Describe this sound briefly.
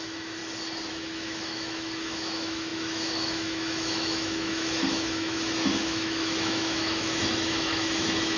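Shop vacuum running steadily with a hum and hiss, pulling dust through a hose-connected long sanding board as it is pushed in strokes over primed sheet metal, the sandpaper rasping.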